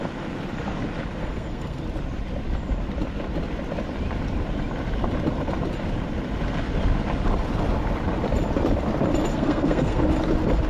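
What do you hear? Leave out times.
Small motor vehicle running under way: a steady engine drone with a low rumble and irregular knocks and rattles from the ride.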